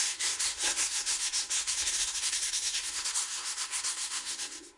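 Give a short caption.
Small needle file rasping the edges of a thin plywood cutout: two single strokes.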